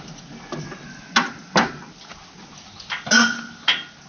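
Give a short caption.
Scattered metallic clanks and knocks from hands-on work at a boat trailer's wheel, several with a brief ring.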